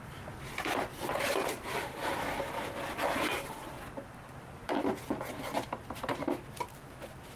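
A cardboard parts box and metal parts being handled: a run of knocks, taps and scrapes about half a second in, and another around four and a half seconds in.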